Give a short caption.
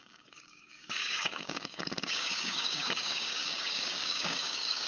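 Water spraying and hissing out of a cracked, pressurised buried water pipe into a flooded pit.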